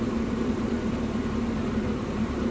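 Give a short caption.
Diamond DA40 single-engine propeller aircraft's engine and propeller droning steadily on final approach, heard from inside the cockpit.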